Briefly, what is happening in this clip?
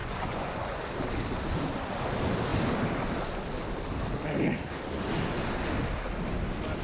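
River waves splashing and breaking over rocks, with strong wind buffeting the microphone.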